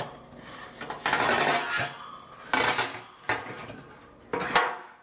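A metal spatula scraping around the edges of a metal baking pan in several short strokes, loosening a baked focaccia, with sharp clinks of metal on metal as the pan is tipped over a wire cooling rack.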